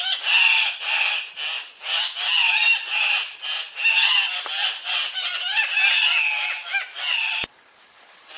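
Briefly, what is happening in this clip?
Andean cock-of-the-rock calling repeatedly, several birds overlapping in bouts separated by short pauses.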